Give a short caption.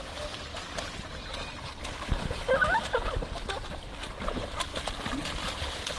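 Pool water splashing and churning as a child kicks and paddles across a swimming pool on an inflatable float, with many small sharp splash ticks.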